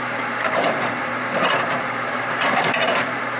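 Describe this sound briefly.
Microwave oven door swung open.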